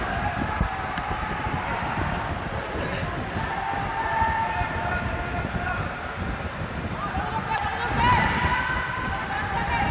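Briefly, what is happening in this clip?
Echoing ambience of a large indoor sports hall.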